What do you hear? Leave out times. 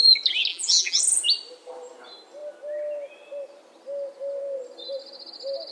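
Morning birdsong: birds singing and calling with high chirps, trills and whistles.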